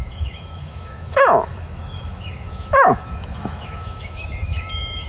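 Long-haired dachshund barking twice, two short downward-sliding barks about a second and a half apart.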